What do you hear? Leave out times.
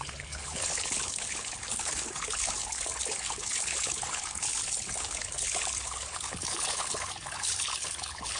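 Water trickling and splashing in a stone basin as peppers and tomatoes are washed by hand, with a couple of louder splashes along the way.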